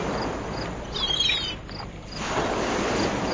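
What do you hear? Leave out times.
Birds chirping and twittering over a steady wash of water like surf, which swells and drops away several times.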